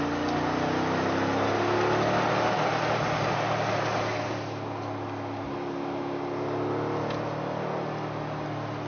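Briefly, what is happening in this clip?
Mercedes-AMG G63's twin-turbo V8 accelerating, heard from inside the cabin.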